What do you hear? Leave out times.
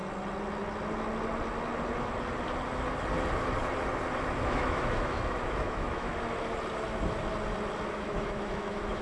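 Electric bike hub motor whining under power.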